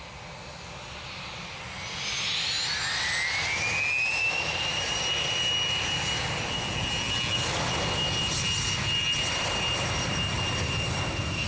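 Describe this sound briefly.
Cessna Citation X business jet's twin Rolls-Royce AE3007 turbofans.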